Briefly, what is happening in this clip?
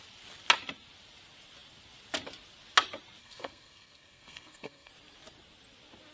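Steady drone of forest insects with scattered sharp knocks and clatter of bamboo poles being handled and climbed on.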